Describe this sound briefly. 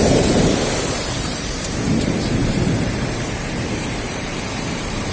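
Thunder rolling over steady rain.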